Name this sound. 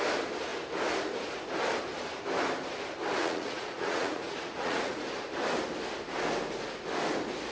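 rug brushing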